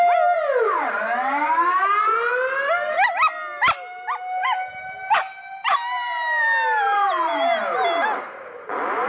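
Air-raid warning siren (Dutch luchtalarm) wailing, its pitch falling about half a second in, rising slowly, then falling and rising again near the end. A border collie puppy howls along with it and gives short wavering yelps in the middle.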